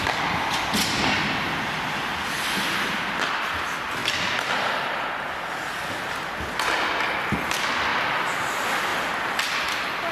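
Ice hockey skates scraping and carving across the ice, with several sharp clacks of sticks hitting the puck.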